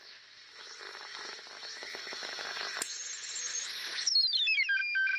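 Shortwave hiss and static from a BC-454B receiver as its dial is tuned, growing louder, with a sharp click about two and a half seconds in. Near the end a whistle slides down in pitch in steps and settles into several steady tones: a data signal, probably teletype.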